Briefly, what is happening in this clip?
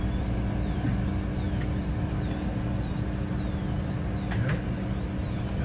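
Dental lab dust-extraction suction running with a steady rushing hum.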